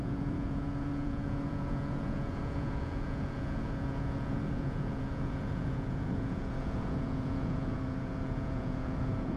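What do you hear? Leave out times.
Triumph Street Triple 765 RS inline-three engine through its Yoshimura exhaust, running at a steady cruise.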